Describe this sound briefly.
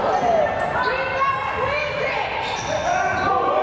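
A basketball bouncing on a hardwood gym floor during play, with indistinct shouts from players and spectators echoing through the large gym.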